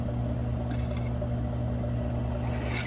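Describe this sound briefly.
Grizzly G9972Z mill-drill running, its twist drill boring into a metal plate.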